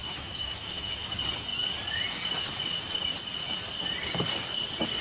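Rainforest ambience: a steady high-pitched insect trill, with a few short chirps over it.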